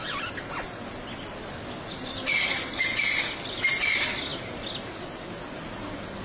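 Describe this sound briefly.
Raccoon chittering.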